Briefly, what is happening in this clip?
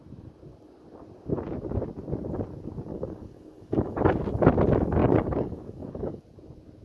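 Wind buffeting the microphone in irregular gusts.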